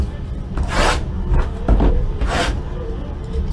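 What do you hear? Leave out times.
Cardboard trading-card box being handled and opened, its wrapping rubbing and tearing, with a couple of sharp clicks.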